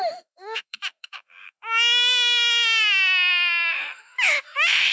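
Common myna calling: a few short clicks and chirps, then one long drawn-out call about two seconds long that falls slightly in pitch, then a harsh hissing screech near the end.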